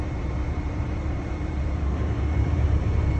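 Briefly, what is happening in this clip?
Heavy diesel truck engine idling.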